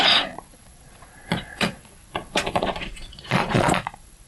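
Light plastic clicks and taps as an action figure and its clear plastic display stand are handled and set down on a wooden tabletop, a dozen or so irregular knocks, with a cluster near the end.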